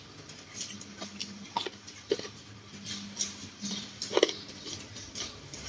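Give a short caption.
Close-up eating sounds: chewing with a full mouth, with scattered small clicks and crinkles as fingers pick food off a banana leaf.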